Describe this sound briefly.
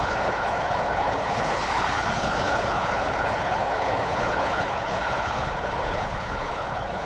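An LNER A4 class three-cylinder steam locomotive hauling a train at speed: the rush of its exhaust with clickety-clack from the wheels on the rails.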